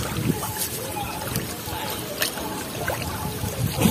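Small ripples lapping faintly at a muddy shoreline, with faint voices and a click or two.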